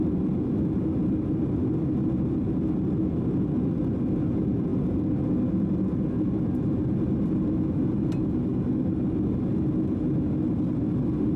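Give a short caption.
Steady cabin roar of a Boeing 767-300 in flight, its jet engines and rushing airflow heard from a window seat over the wing. The drone is deep, with a few faint steady whining tones above it.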